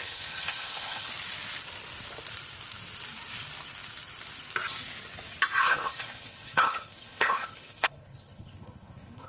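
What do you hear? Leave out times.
Food sizzling in hot oil.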